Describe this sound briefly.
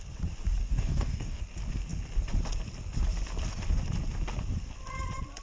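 Mountain bike ridden fast down a dirt trail, heard from a bike-mounted camera.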